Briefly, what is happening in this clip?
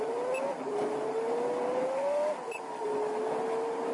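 Tata Signa BS6 16-wheel truck driving, heard from inside the cab. Its engine and drivetrain make a steady whine over road noise, and the pitch rises and falls with speed.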